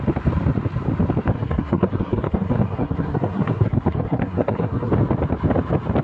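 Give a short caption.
A moving car's steady road and engine noise, with wind rushing over the microphone at the car's side window and a faint steady whistle running through it.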